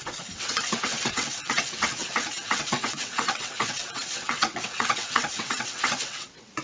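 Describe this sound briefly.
Wire balloon whisk beating runny sponge-cake batter in a bowl: fast, continuous scraping and clicking of the wires against the bowl, pausing briefly a few times. The flour is being whisked in until no lumps remain.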